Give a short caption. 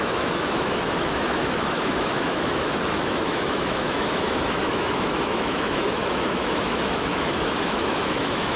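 Water pouring over a low weir on a small river, a small waterfall, giving a steady, unbroken rush.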